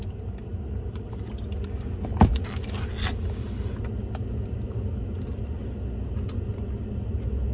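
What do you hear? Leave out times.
Steady low rumble inside a parked truck's cabin.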